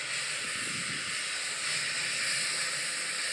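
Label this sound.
steam locomotive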